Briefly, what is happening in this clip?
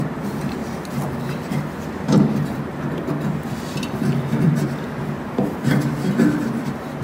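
Small metal fuel sediment bowl assembly being screwed on by hand: faint rubbing and scraping of metal on metal, with a few light knocks.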